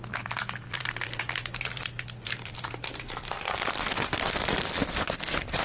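Small plastic bags of Aquabeads crinkling as they are handled, with scattered clicks; about halfway through the crinkling gets louder and denser, and there is a dull bump near the end.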